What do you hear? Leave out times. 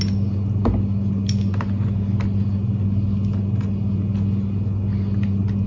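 Metal hand tools clinking.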